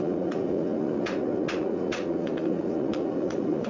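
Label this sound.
hammer on anvil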